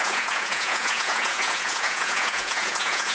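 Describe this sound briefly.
Audience applauding steadily: the dense clatter of many hands clapping at once.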